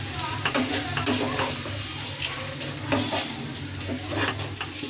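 Chopped tomatoes frying in hot oil in a non-stick pan, sizzling steadily while a spatula stirs them into the chana dal mixture, with several short scraping strokes against the pan.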